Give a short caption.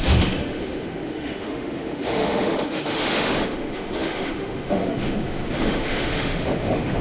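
Cabin noise of a 2003 Iveco city bus under way.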